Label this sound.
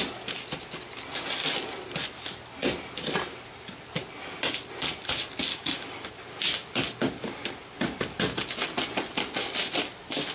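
cornflakes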